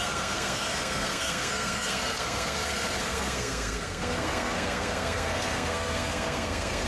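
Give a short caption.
Kubota DC95GM combine harvester's diesel engine running steadily under load as the crawler-tracked machine climbs steel ramps onto a flatbed truck, its pitch shifting slightly a few times.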